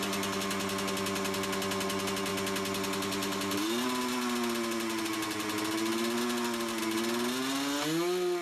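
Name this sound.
motorcycle engine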